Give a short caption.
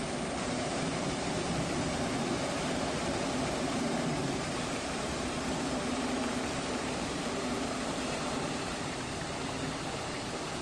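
Steady rushing and splashing of water from a park fountain, with a low hum underneath.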